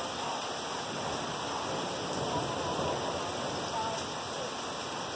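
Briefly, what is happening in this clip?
Steady rain falling as a continuous even hiss.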